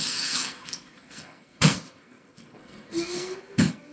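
Kitchen sink tap running, shut off about half a second in, followed by two sharp knocks about two seconds apart from dishes or cupboard handled at the sink.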